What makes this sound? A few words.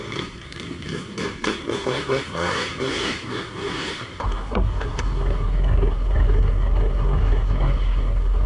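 ATV engine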